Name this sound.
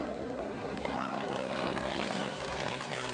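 engine drone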